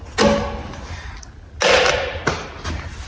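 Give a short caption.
Small hard objects being handled on a workbench.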